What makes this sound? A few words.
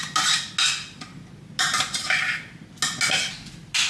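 spoon and pot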